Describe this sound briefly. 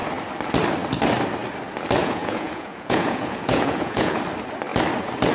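Aerial fireworks going off in quick succession.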